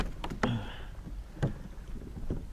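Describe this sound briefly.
Irregular knocks and clatter on a plastic fishing kayak as a landing net holding a freshly caught redfish is hauled aboard, with short swishing noises in between.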